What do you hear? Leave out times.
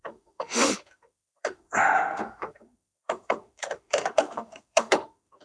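Socket ratchet wrench with a 10 mm socket tightening the mounting nuts on a snowblower's newly fitted carburetor. It makes irregular runs of quick clicks with knocks and scrapes of metal on metal.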